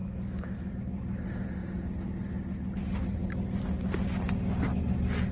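Toyota pickup's V6 engine idling, a steady low hum with a few faint clicks over it.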